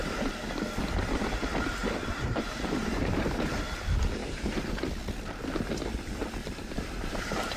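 Mountain bike riding down a dirt forest trail: a steady rumble of tyres over the ground with frequent knocks and rattles from the bike, and wind on the microphone.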